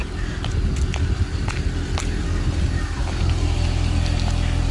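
Car engine idling steadily, getting louder about three seconds in as it is approached on foot, with light scattered clicks of footsteps.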